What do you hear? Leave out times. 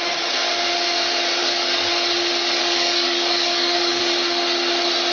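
CNC router spindle running with a steady whine while its bit cuts a relief carving into a wooden panel, with a constant hiss of wood being cut.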